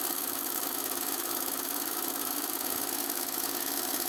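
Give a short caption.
Embroidery machine running steadily as it stitches gold thread onto fabric, a continuous even mechanical whirr.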